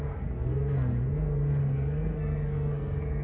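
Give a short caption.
Off-road dune buggy's engine running steadily while driving across sand.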